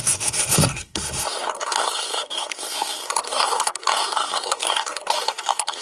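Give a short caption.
Stiff plastic-bristle brush scrubbing a wet, rusty knife's metal bolster and wooden handle with quick back-and-forth strokes. It comes in bursts.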